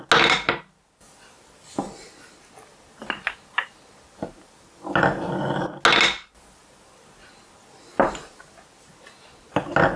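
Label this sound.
marble run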